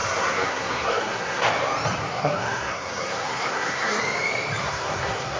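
Several modified-class 1/10 RC off-road buggies racing, their electric motors making high whines that rise and fall as the cars speed up and brake. Two or three sharp knocks, one about one and a half seconds in and one near the end, with hall echo.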